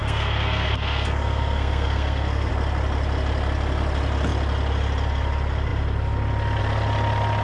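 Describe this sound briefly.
Heavy semi-truck diesel engine idling steadily, a deep even rumble.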